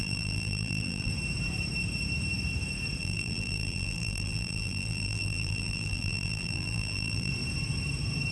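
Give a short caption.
Steady outdoor background noise: a low rumble under a constant high-pitched whine, with no calls or separate sounds standing out.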